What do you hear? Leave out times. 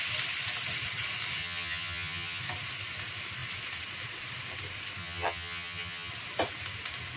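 Sliced shallots sizzling in oil in a non-stick wok, stirred with a wooden spatula that clicks and scrapes against the pan now and then.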